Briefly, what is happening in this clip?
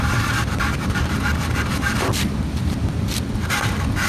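Sandpaper sheets being handled, rubbed and scraped against a flat steel table top, with scattered taps and clicks over a steady low shop hum.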